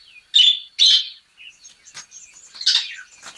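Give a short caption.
Budgerigars calling.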